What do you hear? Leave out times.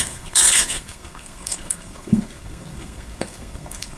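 Metal spoon scraping and clinking on a steel plate while scooping up scrambled egg, in a few separate strokes.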